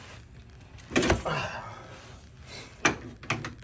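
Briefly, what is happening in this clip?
Ratcheting wrench clicking as it works the nut off the front leaf-spring bolt of an EZGO golf cart.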